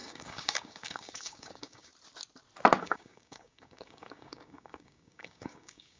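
Close-miked eating of a matcha crepe towel roll filled with cream, red bean and Oreo crumbs: handling rustles, then a loud bite about three seconds in, followed by soft biting and chewing.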